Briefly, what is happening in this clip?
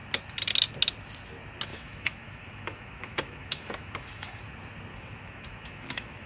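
Scattered light clicks and taps of hand tools and parts while a motorcycle's rear brake caliper is unbolted and freed.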